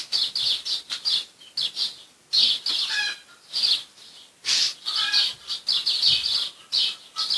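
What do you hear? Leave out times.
Small birds chirping: a near-continuous run of short, high chirps with brief pauses between runs.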